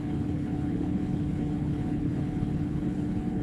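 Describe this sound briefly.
Boeing 787-8's Rolls-Royce Trent 1000 engines heard from inside the cabin during climb-out after takeoff: a loud, steady drone with a steady hum over a low rumble.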